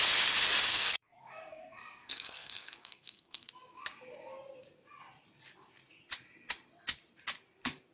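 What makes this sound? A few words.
frying tomatoes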